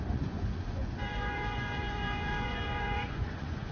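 Traffic rumble with a vehicle horn sounding one steady blast of about two seconds, starting about a second in.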